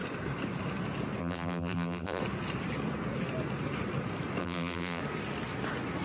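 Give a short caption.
Outdoor ambience: wind on the microphone with indistinct voices in the background and a few sharp clicks.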